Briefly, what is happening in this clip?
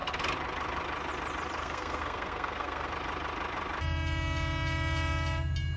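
A train horn blowing in long, sustained blasts.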